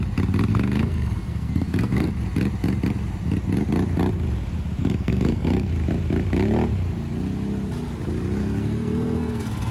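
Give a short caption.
ATV engines running through a shallow rocky creek.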